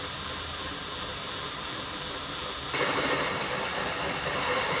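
Cordless drill boring a hole through a steel bolt head clamped in a vise: the bit cutting into metal runs steadily, then gets louder about three seconds in.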